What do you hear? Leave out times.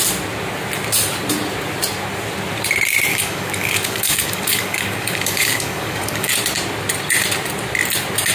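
Snap-off utility knife blade scraping and trimming the stems of oil palm mushrooms.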